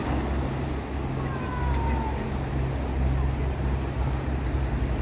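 Steady rush of the River Severn in flood, fast high water running past, with a low rumble underneath and a faint falling whistle about a second in.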